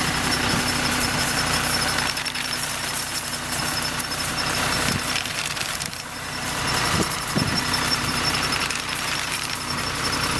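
Tractor engine running steadily under load, with the dense whirring of a vineyard sucker remover's spinning rubber flails beating against the vine trunks, and a thin high whine running through it.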